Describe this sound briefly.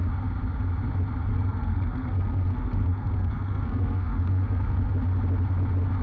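Motorcycle cruising at road speed, its engine running steadily under a heavy low rumble of wind and road noise.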